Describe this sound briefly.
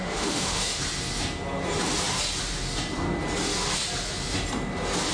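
Automatic doypack pouch packaging machine running.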